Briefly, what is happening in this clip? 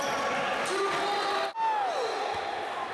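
Basketball game in a sports hall: a ball bouncing on the wooden court, sneakers squeaking and voices shouting, with hall echo.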